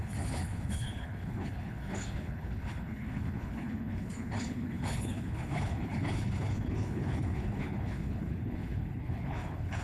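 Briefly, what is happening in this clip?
Covered hopper cars of a long freight train rolling past close by: a steady low rumble with irregular clicks and clanks of the wheels over rail joints, and brief wheel squeals now and then.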